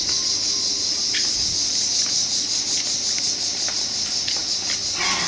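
Cicadas singing, a steady high-pitched buzz, over a low rumble.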